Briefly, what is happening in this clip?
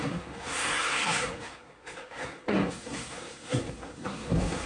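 Packaging being handled while an espresso machine is lifted out of its cardboard box: plastic wrap and foam rustling and scraping.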